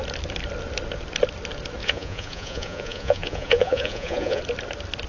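Underwater reef ambience picked up by a submerged camera: water movement with scattered sharp clicks and crackles over a low rumble and a faint steady hum.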